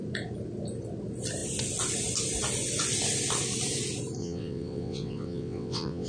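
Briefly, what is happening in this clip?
Small dog eating chunky wet food from a bowl: irregular wet smacking and clicking of chewing and licking over a steady low hum.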